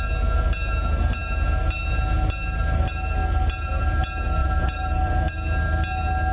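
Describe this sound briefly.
Small switcher locomotive's engine running with a low, evenly pulsing rumble and a steady high whine as it pulls a caboose and an open passenger car slowly past.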